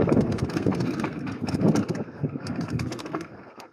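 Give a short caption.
Mountain bike running down a dirt trail: tyres crunching over dirt and loose stones, with the frame, chain and parts rattling and knocking over bumps.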